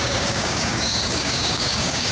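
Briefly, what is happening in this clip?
Park ambience: a steady background hiss with scattered faint bird chirps.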